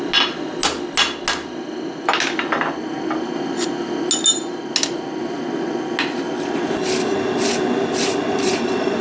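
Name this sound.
hammer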